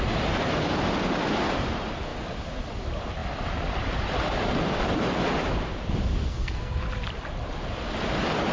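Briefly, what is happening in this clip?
Sea waves breaking and washing up on a sandy beach.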